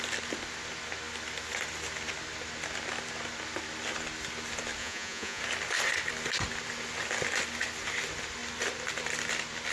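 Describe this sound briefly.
Fingers picking at and prying open a sealed cardboard product box.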